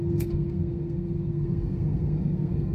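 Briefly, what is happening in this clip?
Cabin noise of an Airbus A320 taxiing after landing: the jet engines at idle give a steady drone with two constant low tones. A few faint clicks sound over it.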